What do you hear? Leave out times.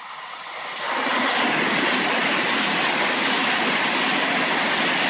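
Deutsche Bahn ICE high-speed train running through the station at speed.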